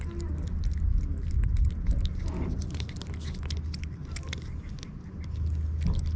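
A cat licking and lapping lickable paste treat from a squeeze tube held at its mouth: a steady run of quick, wet tongue and mouth clicks over a low rumble, with a louder low thump about two seconds in.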